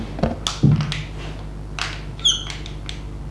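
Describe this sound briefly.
Marker pen scratching on a glass lightboard in short writing strokes.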